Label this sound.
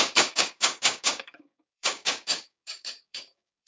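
hammering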